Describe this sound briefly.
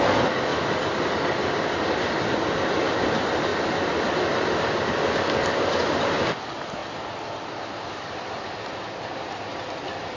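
Diesel locomotive hauling a passenger train away from a station: the engine running, with wheels clattering over the rails.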